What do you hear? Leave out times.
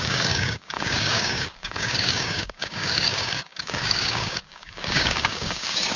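Hand ice auger drilling through thick river ice: the blades scrape in even strokes.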